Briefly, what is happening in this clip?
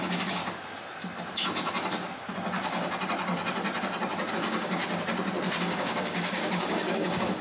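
A metal scratcher tool scraping the coating off a paper scratchcard in rapid, faint back-and-forth strokes.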